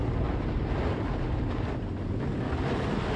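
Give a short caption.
Strong microburst wind rushing over a sailboat's cockpit and buffeting the microphone, with rain and rough water beneath it: a steady, dense rush with no let-up.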